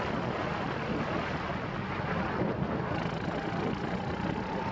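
Racing go-kart engine running steadily at speed, heard from an onboard camera mounted on the kart, with wind rushing over the microphone.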